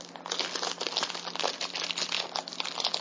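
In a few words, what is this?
packaging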